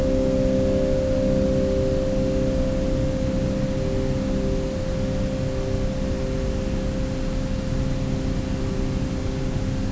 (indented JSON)
{
  "title": "Osek, Česká republika - walking in the cloister",
  "date": "2015-09-25 15:21:00",
  "latitude": "50.62",
  "longitude": "13.69",
  "altitude": "312",
  "timezone": "Europe/Prague"
}